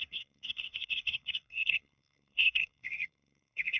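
Birds chirping in quick runs of short high notes, several a second. The chirping breaks off about halfway through, then comes back as one louder call and two short bursts of chirps.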